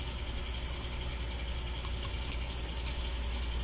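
Steady low mechanical hum in the background, with a faint click about two and a half seconds in.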